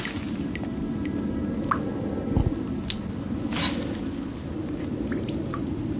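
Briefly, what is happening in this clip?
Irregular wet drips and clicks over a steady low drone.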